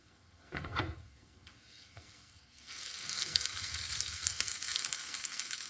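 A tempering of mustard seeds, urad dal, red chillies and curry leaves in hot oil sizzles and crackles as it is added to the chutney. The sizzle starts suddenly about two and a half seconds in and keeps going. A single knock comes about half a second in.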